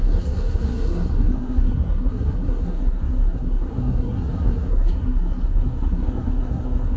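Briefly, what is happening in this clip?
Liebherr mobile crane's diesel engine running steadily under load, heard from inside the operator's cab as a low rumble and hum.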